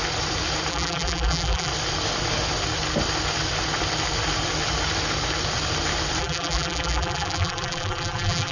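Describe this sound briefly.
Vegetable paella simmering in a wide pan: the broth bubbling steadily with a light sizzle.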